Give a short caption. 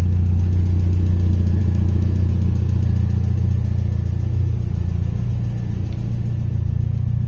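Subaru EA81 flat-four engine in a VW Beetle idling steadily.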